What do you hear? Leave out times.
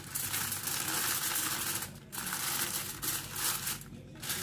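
Aluminium foil crinkling and crumpling as hands fold and crimp it tightly over the edges of a baking tray, continuing with a few short pauses. A steady low hum runs underneath.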